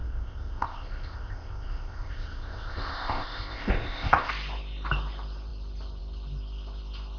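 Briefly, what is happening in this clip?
Steady low electrical hum with a few faint clicks and taps, as multimeter probe tips are moved and set down on a laptop motherboard.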